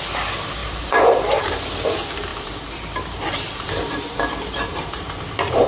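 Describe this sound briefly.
A slotted metal spatula stirring and scraping chicken pieces around a metal cooking pot, clinking against the pan several times, over a low sizzle of frying.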